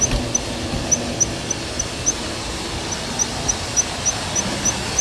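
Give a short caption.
Analogue model train running round the track, heard close up from a wagon: a steady low rumble of wheels and motor.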